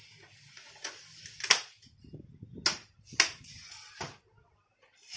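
Hard plastic clicks and knocks as the outer cover of a Canon LBP 2900B laser printer is pressed and fitted onto its frame, over a rustle of handling. About four sharp clicks, the loudest about one and a half seconds in.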